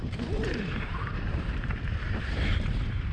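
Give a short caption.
Mountain bike riding down a dirt and rocky trail: continuous wind rumble on the microphone over the tyres rolling and the bike rattling, with scattered sharp clicks and knocks from the rough ground.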